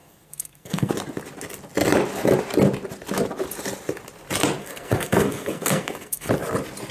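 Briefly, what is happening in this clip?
Packing tape being ripped off a cardboard parcel by hand, with the box's cardboard flaps scraping and rustling in short, irregular bursts.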